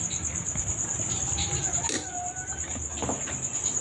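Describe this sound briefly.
A plastic rice paddle knocks and scrapes against a rice cooker's inner pot and a glass plate as cooked rice is scooped out.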